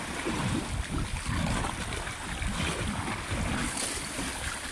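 Horses wading through shallow seawater, their legs splashing steadily, with a slightly louder splash about one and a half seconds in. Wind rumbles on the microphone underneath.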